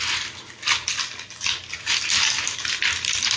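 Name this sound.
plastic wrap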